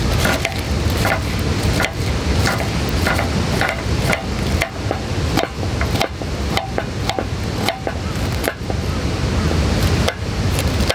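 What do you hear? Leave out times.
A knife cutting cabbage on a wooden cutting board.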